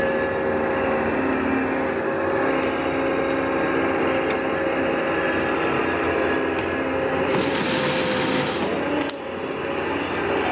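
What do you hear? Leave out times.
Tracked forestry harvester running steadily, its engine and hydraulics giving a loud drone with a steady whine.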